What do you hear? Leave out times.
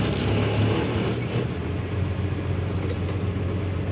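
A 12-wheel truck's diesel engine runs steadily while the truck is driven on the road.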